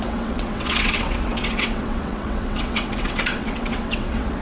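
Computer keyboard typing: a few short runs of key clicks, with a faint steady hum underneath.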